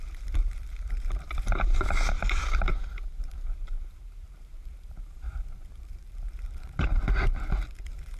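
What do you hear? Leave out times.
Wind noise on a pole-mounted GoPro Hero3's microphone, a steady low rumble, with a snowboard hissing and scraping over snow in a series of swishes as it turns.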